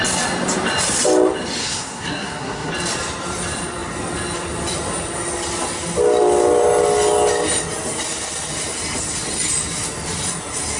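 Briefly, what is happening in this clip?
Amtrak train horn sounding in a series of blasts.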